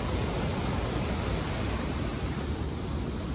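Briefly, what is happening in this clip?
Mountain creek water rushing, a steady dense hiss.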